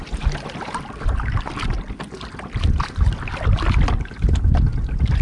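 Wooden paddle strokes pulling through the sea beside an outrigger canoe, with irregular splashing and a low wind rumble on the microphone.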